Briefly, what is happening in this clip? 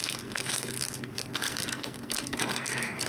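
A foil trading-card pack wrapper crinkling and tearing as it is opened by hand, heard as faint scattered crackles.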